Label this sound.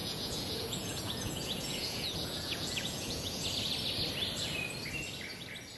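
ambience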